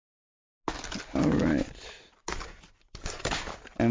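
Cardboard packing from a chair box being handled, with rustling and scraping that starts about a second in and comes in a few bursts. A short vocal sound from the person handling it comes about one and a half seconds in.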